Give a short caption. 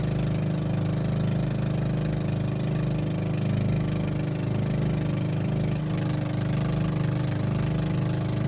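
Boat engine running steadily at a constant speed, an even hum with no change in pitch.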